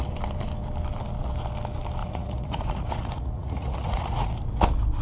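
Paper food wrapper crinkling and rustling as it is handled and opened, with a single sharp click near the end. A low steady rumble comes in just before the end.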